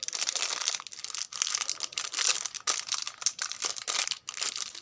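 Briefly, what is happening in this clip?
Thin clear plastic bag holding a beard trimmer's comb guards, crinkling and rustling in the hands in dense, irregular crackles that run almost without a break.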